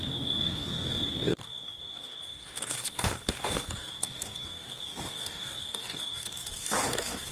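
A steady rushing noise that cuts off suddenly about one and a half seconds in, then scattered crackling and snapping of twigs and dry brush as people push through thick scrub, with a louder rustle near the end. A thin steady high whine runs underneath.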